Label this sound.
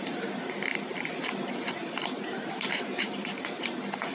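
paper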